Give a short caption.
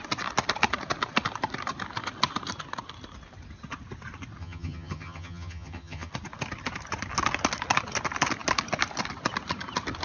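Hoofbeats of a spotted mountain saddle horse mare under a rider: a quick, steady clip-clop.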